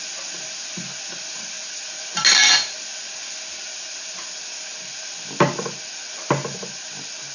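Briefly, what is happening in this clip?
Handling of Play-Doh and a heart-shaped cookie cutter over a steady faint hiss.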